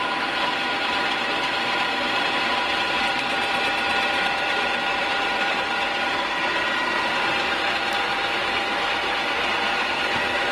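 A CNC-converted E1N lathe running, its chuck and workpiece spinning: a steady mechanical hum with a layered whine of several steady tones.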